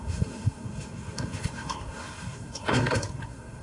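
Two sharp knocks in quick succession about three seconds in, after a few faint soft knocks.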